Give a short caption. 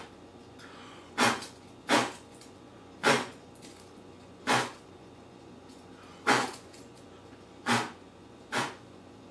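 A person blowing hard at trick birthday candles that keep relighting.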